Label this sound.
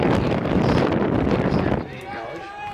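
wind noise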